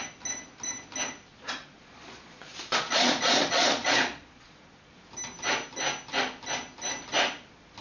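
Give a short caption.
Cordless drill driving self-tapping screws into the saw's steel braces, in four bursts, each a fast regular pulsing.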